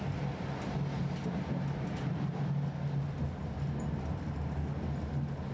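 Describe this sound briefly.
Electric tram running along street track, heard from the driver's cab: a steady low hum with rolling noise.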